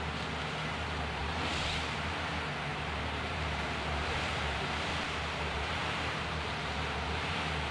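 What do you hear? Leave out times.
Komatsu forwarder's diesel engine running steadily while its hydraulic crane loads logs, with an even hiss over the engine drone.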